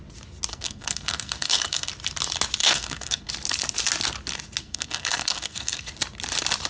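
A 2017 Donruss Optic football card pack's wrapper being torn open and crinkled by hand: a rapid, irregular crackling that starts about half a second in and goes on until near the end.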